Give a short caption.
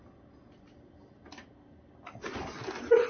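French bulldog snuffling with its nose pushed into a hole of a cardboard treat box, trying to get at a sausage: light taps and clicks.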